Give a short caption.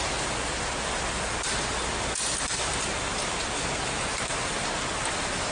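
A few sharp clicks and taps of hands and tools working wiring at the terminal blocks of a fire alarm control panel's metal cabinet.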